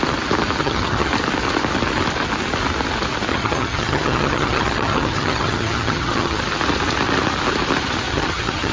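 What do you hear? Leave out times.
Heavy rain falling steadily.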